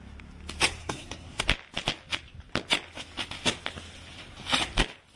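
A string of colour-smoke firecrackers going off: an irregular rapid series of sharp pops, a couple of dozen in about five seconds, starting about half a second in.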